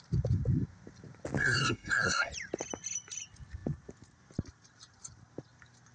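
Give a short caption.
Indian ringneck parakeets calling.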